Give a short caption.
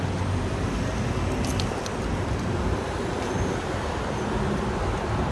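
City street traffic.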